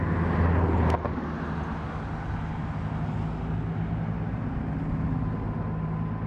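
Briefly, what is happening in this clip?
Boeing 787-9 airliner's Rolls-Royce Trent 1000 turbofans running at low thrust as it taxis: a steady jet-engine drone with a low hum and a thin steady whine.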